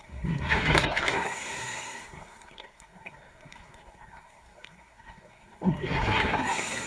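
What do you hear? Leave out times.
A diver's breathing underwater.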